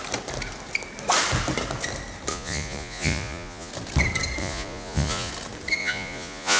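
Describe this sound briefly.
Badminton doubles rally: a fast run of racket strikes on the shuttlecock, with short shoe squeaks on the court floor between shots and crowd noise behind.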